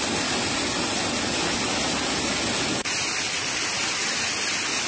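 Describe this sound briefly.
Waterfall pouring and crashing over rock: a steady, loud rush of falling water with strong hiss.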